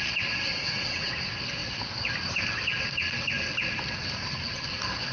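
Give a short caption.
Outdoor forest ambience: a steady high insect drone.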